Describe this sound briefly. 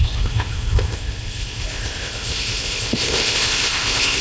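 A metal spoon clinking and scraping against a steel kadai as cooked chicken masala is scooped out, with scattered sharp clinks.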